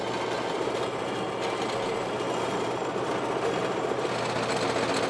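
Vertical bandsaw cutting through a metal plate: a steady run of blade noise with a fine, rapid chatter as the teeth bite the metal.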